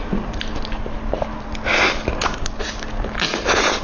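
Close-miked chewing of soft durian flesh: small wet mouth clicks and smacks, with two longer rustling noises about one and a half and three and a half seconds in.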